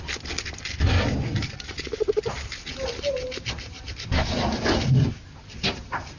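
Guinea pigs crunching and chewing carrot: many quick crisp clicks, with a couple of brief soft squeaking calls between about two and three and a half seconds. Louder rustling thumps come about a second in and again around five seconds in.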